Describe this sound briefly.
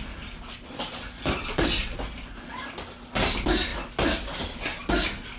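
Boxing gloves striking a hanging heavy bag in quick flurries of several punches, with short pauses between them.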